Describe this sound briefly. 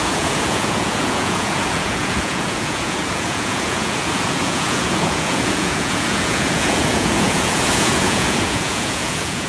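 Ocean surf breaking and washing up a sand beach: a continuous rush of water that swells and eases as successive waves come in.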